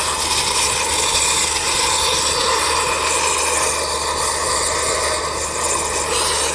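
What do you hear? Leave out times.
Thermal oxygen lance burning into a solid steel crusher shaft: a loud, steady hiss and rush of oxygen and burning steel, over a steady low hum.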